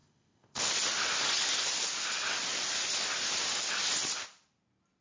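Compressed-air blow gun hissing in one steady blast of about four seconds that starts and stops abruptly, blowing chips off freshly routed wood.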